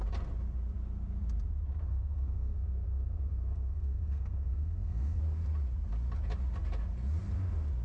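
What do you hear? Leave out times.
Cab of a 1993 Toyota pickup with a turbocharged 22RE four-cylinder running on newly installed injectors as it drives: a loud, steady low rumble.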